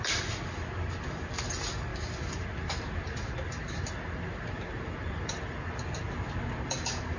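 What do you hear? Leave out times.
Scattered small clicks and taps of metal plumbing fittings and hand tools being handled.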